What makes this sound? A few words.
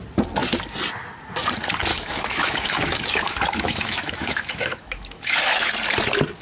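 water splashing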